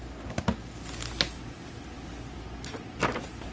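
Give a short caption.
Tissue paper and packaging rustling and crinkling as a cardboard gift box is unpacked by hand, with a few short, sharp handling sounds.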